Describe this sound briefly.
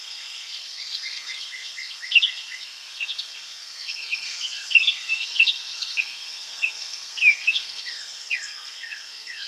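Small birds singing: many short chirps, quick downward sweeps and trills, in bouts all through, over a steady high-pitched buzz.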